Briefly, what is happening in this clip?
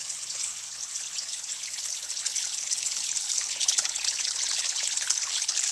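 Steady gush of water pouring from a PVC pipe elbow and splashing into the water of a fish tank, pumped up from the grow trough by a submersible utility pump that is now running.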